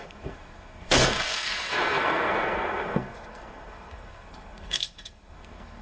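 A single shot from an M1 Carbine in .30 Carbine, a sharp crack about a second in with a ringing tail of about two seconds. A fainter sharp report follows near the end.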